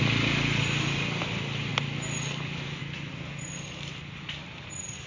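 A vehicle engine hums steadily and slowly fades away, with a single sharp click about two seconds in and faint, short high chirps repeating.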